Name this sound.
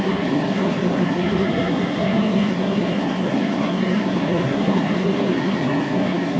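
washing machine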